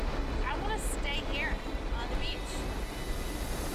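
Wind buffeting the microphone with a steady low rumble, with a few short high-pitched calls that rise and fall in pitch over the top.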